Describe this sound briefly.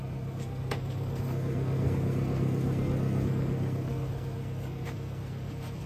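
Linde H16T forklift's LPG-fuelled engine running steadily at idle.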